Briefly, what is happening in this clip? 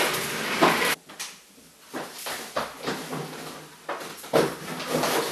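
Plastic body of a child's ride-on toy car knocking and creaking as an adult squeezes onto it and settles into the seat.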